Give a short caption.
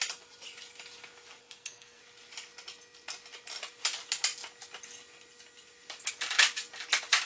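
Steel parts and hardware clinking and clicking in quick, irregular clusters as a wheel is fitted to a homemade kart's steel frame and axle, over a faint steady hum.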